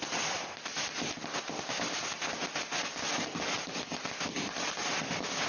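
A string of firecrackers going off: a rapid, unbroken run of small sharp bangs.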